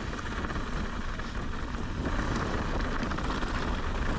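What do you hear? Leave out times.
Wind buffeting the microphone of a helmet-mounted action camera on a fast mountain-bike descent, over the steady crunch of tyres on dry, rocky dirt trail with scattered small clicks and rattles from the bike.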